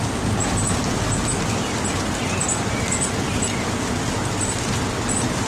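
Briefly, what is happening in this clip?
Steady rain shower on foliage, with leaves rustling in the breeze.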